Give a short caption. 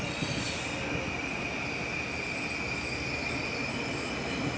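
Metro-North M8 electric multiple-unit train rolling slowly past the platform over a steady rumble of wheels.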